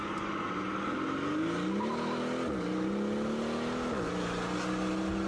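Mercedes-AMG S65's twin-turbo V12 through a catless exhaust with its valves open, heard from inside the cabin with the windows up, pulling under acceleration. The engine note climbs, drops back sharply about halfway through as the gearbox shifts up, climbs again, drops with a second upshift, then runs at a steady pitch.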